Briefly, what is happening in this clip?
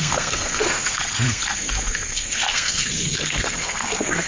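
Water trickling and lapping against a small boat, with scattered small clicks and taps, over a steady high hiss.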